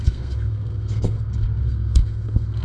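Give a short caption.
Small metal clicks and scrapes of pliers working a retaining pin loose on a tractor's brake linkage.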